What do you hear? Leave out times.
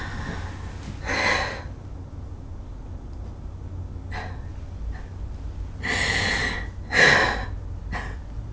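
A woman crying: sharp, gasping sobbing breaths and sniffs, about seven separate ones.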